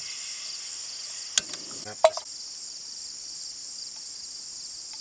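Steady high chirring of crickets in the surrounding grass, broken by two sharp clacks about one and a half and two and a quarter seconds in, the second one louder.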